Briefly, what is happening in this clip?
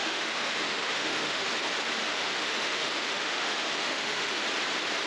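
Small waterfall cascading down a sloping granite-like rock slab into a rocky mountain stream: a steady, unbroken rush of water.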